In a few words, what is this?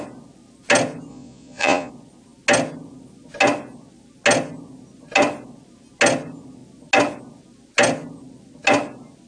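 clock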